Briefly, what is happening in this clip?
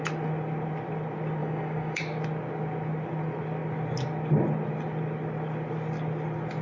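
A steady low appliance hum runs throughout, with scattered small clicks of a metal spoon against a plastic cup and eating sounds.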